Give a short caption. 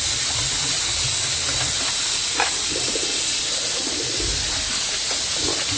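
A steady high hiss, with soft swishes and a light tap of a silicone whisk mixing salad dressing in a stainless steel bowl.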